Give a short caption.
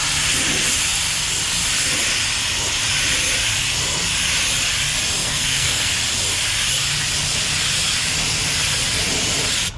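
Compressed-air spray gun hissing steadily as it sprays primer onto a car body panel.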